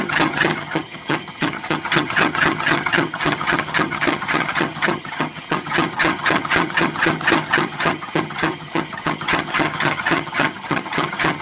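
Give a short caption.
A 25-pound Little Giant power hammer: its electric motor starts and hums steadily.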